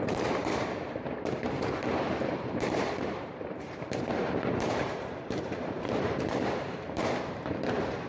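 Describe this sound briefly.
New Year's Eve fireworks.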